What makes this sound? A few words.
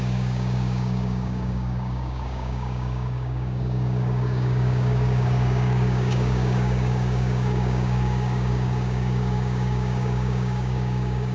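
truck engine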